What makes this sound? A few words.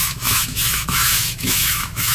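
rubbing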